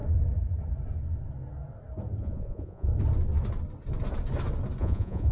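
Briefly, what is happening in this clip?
Tram running along the track.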